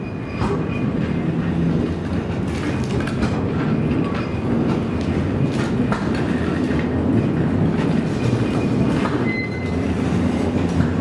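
Baltimore Transit PCC streetcar No. 7407 rolling past on its track: a steady low rumble from the car and its wheels, with scattered clicks as the wheels cross rail joints and a short high wheel squeal about nine and a half seconds in.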